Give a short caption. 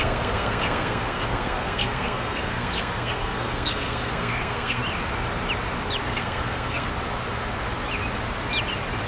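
Outdoor ambience of scattered short bird chirps.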